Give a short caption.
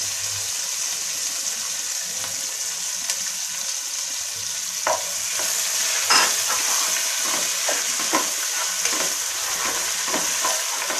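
Sliced onions sizzling in hot oil in a pot.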